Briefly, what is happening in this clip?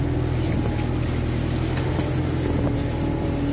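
Kato crawler excavator's diesel engine running steadily under working load as the arm and bucket move soil, heard from the operator's cab.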